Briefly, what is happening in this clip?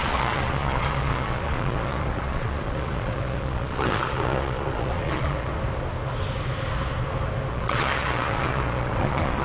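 Ice hockey skates scraping and carving across the ice in repeated swishes, with a few sharp clacks of sticks and puck, over a steady low hum.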